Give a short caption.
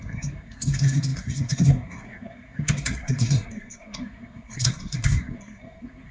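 Typing on a computer keyboard in short runs of keystrokes with pauses between them, fairly faint.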